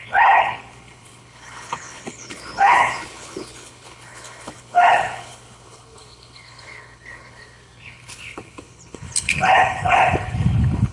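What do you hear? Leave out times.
German Shepherd puppy barking.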